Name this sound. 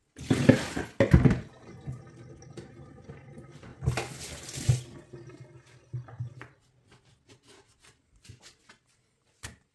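tap water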